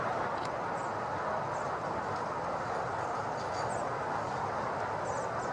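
Steady outdoor background rush, an even hum with no clear single source, with a few faint high chirps and a small click about half a second in.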